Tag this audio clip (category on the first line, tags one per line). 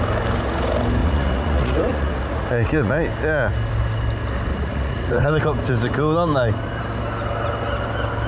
Sound effects > Vehicles
flying
helicopter
engine
propeller
chopper
overhead